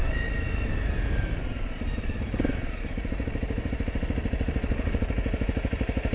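Adventure motorcycle's engine running at low revs, with a single clunk about two and a half seconds in; after that the engine settles into an even, regular idle beat.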